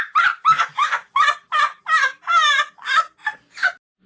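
A person laughing loudly in a long cackling run of about a dozen "ha" pulses, trailing off near the end.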